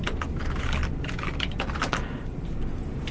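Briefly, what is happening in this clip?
Typing on a computer keyboard: a run of irregular key clicks as a root login name and password are typed in.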